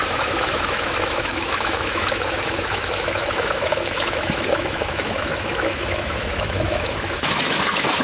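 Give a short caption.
Water pouring from a bamboo pipe and splashing into a shallow mud pond, a steady trickling gush.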